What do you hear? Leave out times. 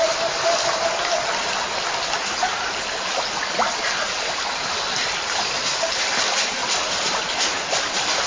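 Steady, faint outdoor hiss.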